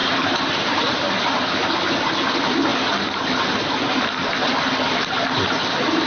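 Steady rush of running water throughout, with a short high pitched call at the very start.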